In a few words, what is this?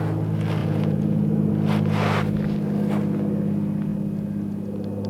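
engine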